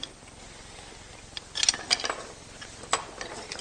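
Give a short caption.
Longspring steel foothold traps being set by hand: scattered metallic clicks and clinks as springs are pressed down and jaws, dog and pan are worked.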